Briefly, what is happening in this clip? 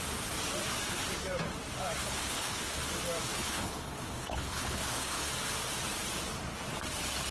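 Concrete pump hose pouring concrete into a footing trench: a steady hissing rush with a few sharp clicks.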